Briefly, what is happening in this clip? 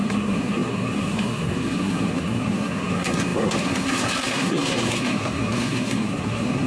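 JCB backhoe loader's diesel engine running steadily under load while digging and loading gravel.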